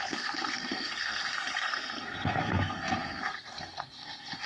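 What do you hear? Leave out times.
Spring water from a fountain spout pouring into plastic bottles, the rushing breaking off for a moment several times as bottles are swapped, with knocks of the plastic bottles being handled.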